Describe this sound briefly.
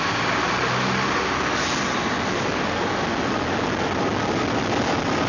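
Elevated train rumbling overhead: a loud, steady roar that holds without a break.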